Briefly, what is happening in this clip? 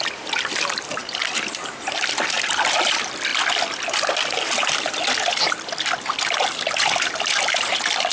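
A puppy splashing and pawing in a metal bowl of water, water sloshing and spattering in irregular bursts.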